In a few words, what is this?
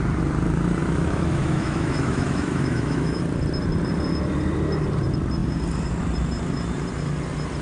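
motorcycle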